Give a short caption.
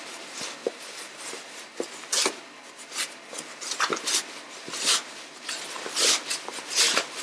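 Cotton fabric and interfacing rustling and crumpling in irregular bursts as a sewn fabric basket is worked right side out through a gap left open in its seam.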